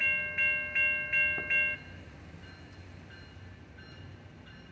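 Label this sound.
crossing bell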